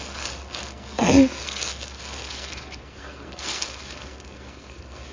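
Rustling and handling noise from a carried phone as someone rummages for a shirt. About half a second in there is a brief sound that slides quickly downward in pitch, the loudest moment, and another short rustle near the end.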